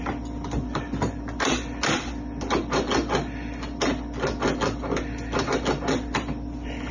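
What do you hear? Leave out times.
Irregular sharp metal clicks and clinks of a locksmith's tools and lock hardware being handled at a door.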